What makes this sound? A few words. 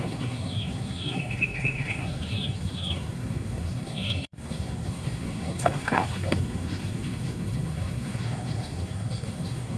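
forest ambience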